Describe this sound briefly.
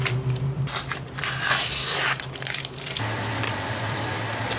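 Green masking tape being peeled and torn off a laser-cut wooden piece filled with resin, in repeated rasping strips, over a steady low hum.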